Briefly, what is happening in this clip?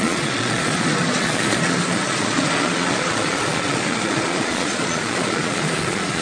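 Märklin H0 model trains running on metal track: a steady whirr of small electric motors and wheels rolling over the rails, with a faint hum that comes and goes.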